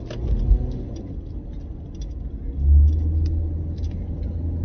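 Car driving, heard inside the cabin: a steady low engine and road rumble that grows louder about three seconds in, with scattered light clicks and rattles.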